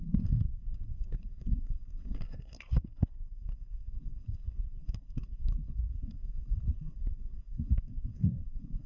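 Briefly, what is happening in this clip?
Muffled underwater rumble picked up by a GoPro in its waterproof housing, a dull throbbing low noise with many scattered sharp clicks.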